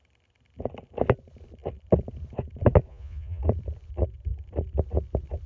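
Butter slime being stretched and squished in the hands: an irregular run of short wet clicks and squelches, several a second, starting about half a second in over a low rumble.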